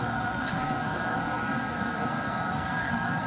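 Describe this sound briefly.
A steady mechanical drone with several held tones over a low rumble.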